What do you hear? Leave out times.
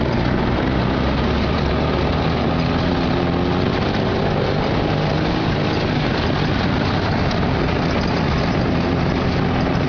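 Off-road vehicle's engine running while driving over a rough dirt trail, heard from inside the cab, its pitch rising and falling with the throttle.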